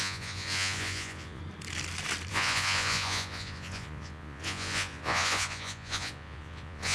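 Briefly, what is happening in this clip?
Plastic packaging bags crinkling and rustling in irregular bursts as a dash cam and its wiring are handled and pulled from their box, over a steady low hum.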